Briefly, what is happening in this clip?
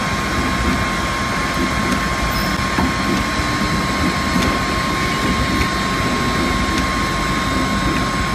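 Steady machine hum and rush of an automatic soldering robot's workstation, with a constant high-pitched whine running through it.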